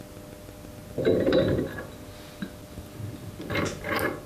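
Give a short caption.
Steel parts of a metal shear being handled during reassembly: scattered clicks and clinks as a bolt and a loose steel blade are fitted against the frame.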